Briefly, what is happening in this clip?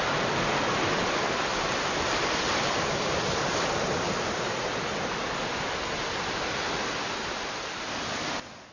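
Small sea waves breaking and washing up a sandy beach right at the microphone.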